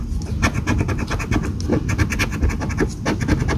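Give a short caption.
A coin scraping the coating off a paper scratch-off lottery ticket in quick, rapid strokes, with a few short pauses.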